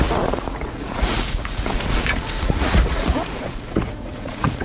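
Gloved hands handling a freshly caught crappie in a fishing boat: irregular knocks and rustles, a sharp knock at the start and another about three seconds in, over a low rumble.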